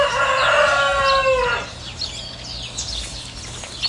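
A rooster crowing once, one long call of about two seconds that drops away at the end.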